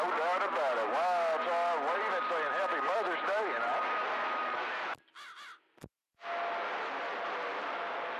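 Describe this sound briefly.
CB radio receiver picking up weak distant transmissions: a garbled voice through static.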